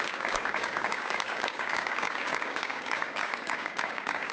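Applause: many people clapping, a dense, steady patter of hand claps.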